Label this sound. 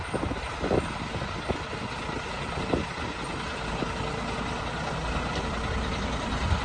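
truck engine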